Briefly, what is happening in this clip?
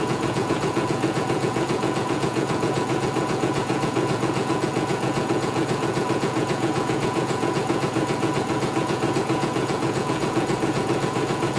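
CNY E900 computerized embroidery machine stitching a design, the needle running at a steady fast rate over a constant motor whine as the hoop shifts the fabric.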